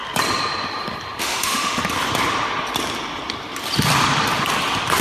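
Badminton rally: a handful of sharp racket hits on the shuttlecock, with short high squeaks of court shoes on the hall floor. It gets louder about four seconds in as the play speeds up.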